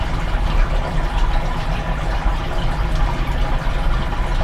Drava river, Melje, Maribor - shaft